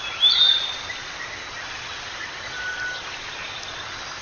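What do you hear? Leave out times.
Many birds calling at once: chirps, short whistles and repeated rising notes over a steady background hiss.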